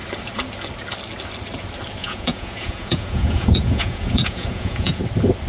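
Sharp clicks at an even pace, about three every two seconds, starting about halfway through, over a low uneven rumble.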